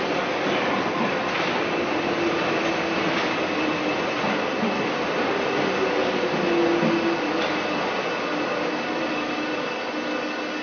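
Paris Métro MF 77 train on steel wheels running into the platform and slowing. It makes a steady rumble of wheels on rail with a low motor hum that drifts slowly down in pitch, and the noise eases a little near the end.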